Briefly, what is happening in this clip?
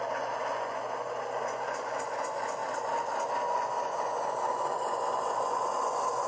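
Sound decoder of an HO scale Athearn Union Pacific Dash 9-44CW model locomotive playing its diesel engine sound as it runs by.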